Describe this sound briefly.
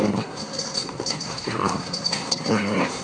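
Shetland sheepdog puppy making short, rough play vocalizations while playing with a toy.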